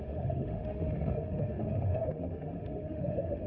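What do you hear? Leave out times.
Steady, muffled underwater rumble and bubbling, recorded with the camera under water, as air streams out of the surface-fed sea-walking diving helmets.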